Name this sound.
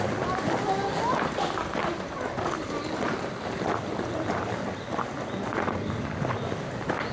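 footsteps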